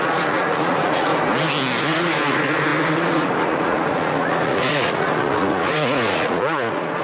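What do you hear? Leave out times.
Two-stroke supercross motorcycles racing on a dirt track, their engines revving up and down as the riders accelerate and back off.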